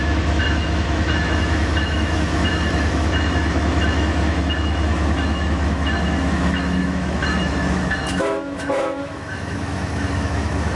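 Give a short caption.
Canadian Pacific diesel-electric freight locomotive passing close by, its engine a heavy low drone.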